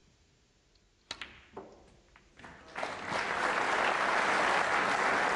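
Snooker balls clicking: the cue strikes the cue ball, a second click follows about half a second later and a softer knock after that. From about two and a half seconds in, audience applause rises and holds steady, the loudest sound; the green has just been potted.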